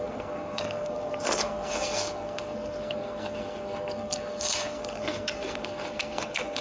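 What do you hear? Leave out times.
Close-up eating sounds of a person eating rice and fried fish by hand.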